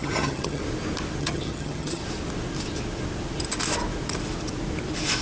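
Small metal switchblade parts being handled on a tabletop: scattered light clicks and taps as pieces are picked up and set down, with small clusters of clicks about four and five seconds in, over a steady low hum.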